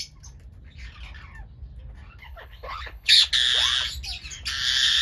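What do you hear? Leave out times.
Indian ringneck parakeets squawking and chattering in loud, shrill bursts with short pauses between them.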